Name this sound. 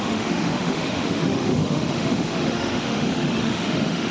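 rain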